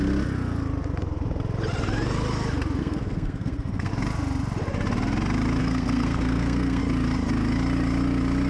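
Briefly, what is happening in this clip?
Riding lawn mower's engine running hard as the mower is driven through snow.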